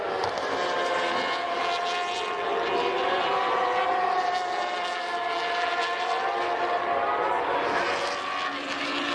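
Several racing motorcycle engines running at high revs around the circuit, their pitches overlapping and rising and falling as the bikes accelerate and slow.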